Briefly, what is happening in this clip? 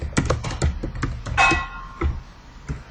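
Typing on a computer keyboard in several quick runs of keystrokes, with short pauses between them.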